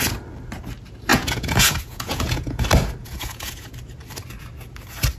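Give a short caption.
Tarot cards being leafed through by hand, the cards sliding and flicking against each other in a series of short rustles and snaps.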